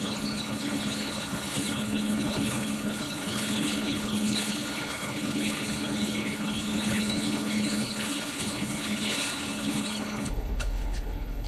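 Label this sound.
motor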